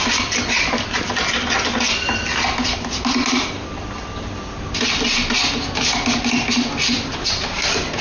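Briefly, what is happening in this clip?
A flat spreader scraping Fevicol wood glue across a plywood shelf: faint, quick scraping strokes in three spells.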